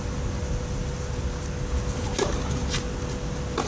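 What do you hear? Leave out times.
Tennis rally on a clay court: sharp racket-on-ball hits and ball bounces.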